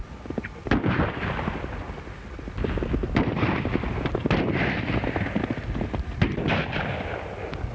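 Horses galloping, their hooves clattering fast on the ground, with several loud gunshots ringing out over them, the first about half a second in and the rest in the second half.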